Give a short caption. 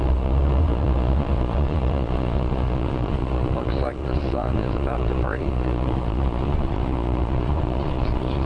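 Semi-truck cab interior at highway speed: a steady low drone of engine and road noise, with indistinct voices breaking in several times.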